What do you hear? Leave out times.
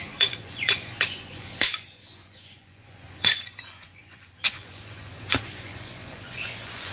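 Steel hammer striking a power tiller gearbox gear and shaft, about fifteen sharp metal-on-metal blows at irregular intervals, knocking the gear loose from its shaft during the gearbox strip-down.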